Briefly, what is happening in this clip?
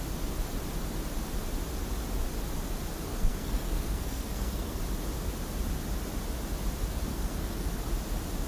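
Steady pink-noise test signal picked up by an Audix TR40 measurement microphone.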